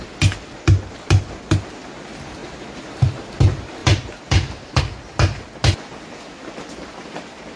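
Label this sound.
strikes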